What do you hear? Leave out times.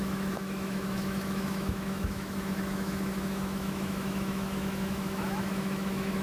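A steady mechanical hum, one constant low tone with an overtone above it over a noisy background.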